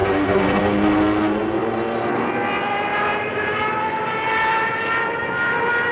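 A flying insect buzzing right at the microphone: a steady drone whose pitch rises slowly from about two seconds in.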